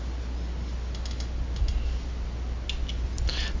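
A few faint, scattered computer mouse clicks over a steady low hum; a man's voice begins right at the end.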